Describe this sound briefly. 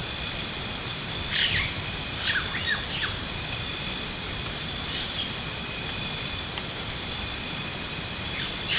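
Insects calling steadily in high tones.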